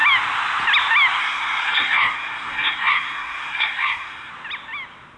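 Field recording of a Jerdon's courser calling, played back through a hall's speakers: a short two-note call repeated about once a second, six times, over steady recording hiss, fading out toward the end.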